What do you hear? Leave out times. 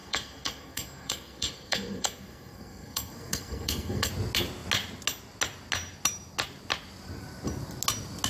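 Repeated hammering.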